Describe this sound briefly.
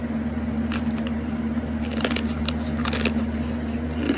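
Crunching of a hard, dry bagel crisp topped with tomato bruschetta as it is bitten and chewed.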